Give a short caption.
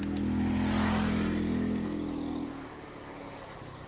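A motor vehicle engine running.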